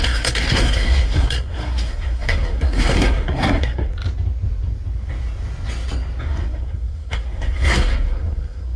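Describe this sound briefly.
A fabric floor covering being lifted and shuffled by hand, with rustling and scattered knocks and clatters over a steady low hum.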